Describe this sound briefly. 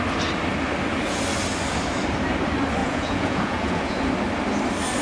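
First Great Western InterCity 125 (HST) passing.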